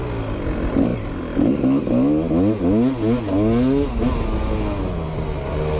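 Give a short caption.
Dirt bike engine running under load, its pitch rising and falling again and again as the throttle is opened and closed.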